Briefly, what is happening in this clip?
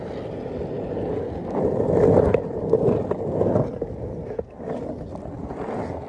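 Skateboard wheels rolling on a road surface: a steady rumble that swells and eases, with a few sharp clicks.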